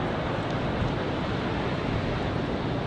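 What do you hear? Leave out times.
Steady outdoor ambience: an even rushing noise with no breaks or distinct events.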